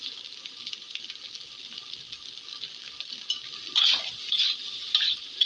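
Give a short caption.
Fried rice sizzling steadily in a hot wok.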